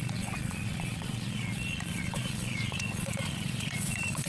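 Irregular sharp clicks and taps from hands at work, over a steady low hum, with a few short high chirps about two seconds in and again near the end.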